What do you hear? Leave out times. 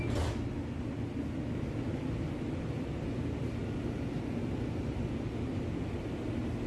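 Steady low rumble of a CTrain light rail car running on its tracks, heard from inside the passenger car.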